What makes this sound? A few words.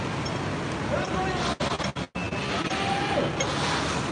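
street ambience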